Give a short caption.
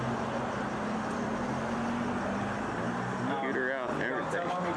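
Steady street traffic noise.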